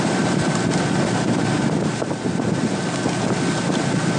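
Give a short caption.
A coaching launch's motor runs steadily at cruising speed, with wind buffeting the microphone.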